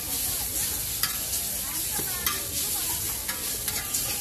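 Noodles sizzling in a hot wok while a metal spatula stirs and tosses them, its edge scraping and clinking against the pan a few times.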